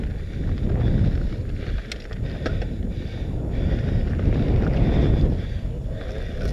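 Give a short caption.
Wind buffeting the onboard camera's microphone and fat-bike tyres rumbling over a gravel dirt track, with scattered light clicks and rattles.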